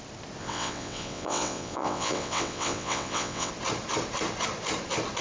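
Chef's knife finely chopping garlic on a wooden cutting board: the blade taps the board in a quick even rhythm, about four strokes a second, starting about a second in with two louder knocks.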